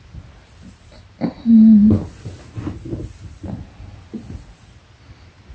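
Ground sausage meat being scooped by hand into a cloth dish towel: faint soft squishing and small knocks. About one and a half seconds in, a brief steady-pitched voice-like sound is the loudest thing heard.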